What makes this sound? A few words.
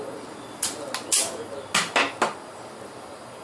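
hand tools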